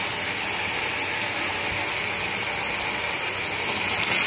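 Chopped onions sizzling steadily in hot oil in a kadhai. A little past four seconds in, chopped tomatoes are tipped into the pan and the sizzle gets louder.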